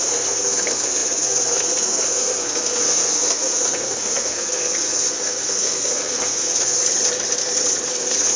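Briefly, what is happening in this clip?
Aquarium sponge filter running: a steady hiss of water and bubbles with faint scattered ticks, over a steady hum.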